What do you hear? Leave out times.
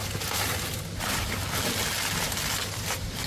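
Irregular crackling and rustling with a few sharp knocks.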